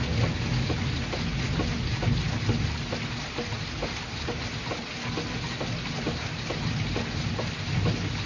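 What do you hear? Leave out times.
Steady heavy rain falling during a thunderstorm, a continuous hiss and patter.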